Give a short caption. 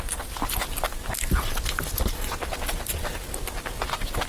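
Close-miked eating sounds: wet chewing and lip smacking with many sharp mouth clicks at an uneven pace, as egg curry and puri are eaten by hand.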